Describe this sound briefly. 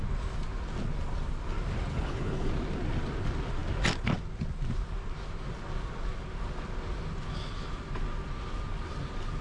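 Wind buffeting the microphone over the steady rumble of a bicycle rolling along a trail.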